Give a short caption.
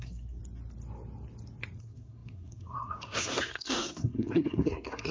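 Close-miked crunching and chewing as a raw green chili from chili kimchi is bitten and eaten.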